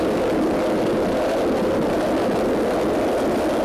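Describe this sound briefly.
Home-built turbocharger gas turbine running on propane: a loud, steady rushing roar of combustion and airflow.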